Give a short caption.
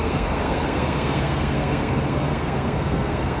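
Renfe Cercanías electric commuter train humming at the platform: a steady low drone with faint high-pitched whines from its onboard equipment.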